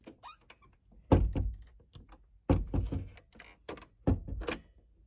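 Dull thunks and rattles from an interior door being handled, as a hand turns its knob to unlatch and open it. The three loudest knocks come about a second and a half apart.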